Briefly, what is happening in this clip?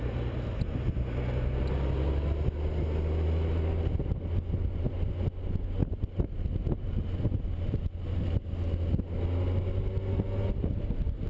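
Motorcycle engine running on the move.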